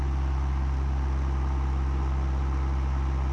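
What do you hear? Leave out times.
Helicopter running on the ground close up, engine and main rotor turning at a steady speed: a loud, unchanging low drone.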